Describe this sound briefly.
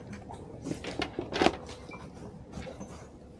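Scattered clicks and knocks of gear being handled on a boat's deck.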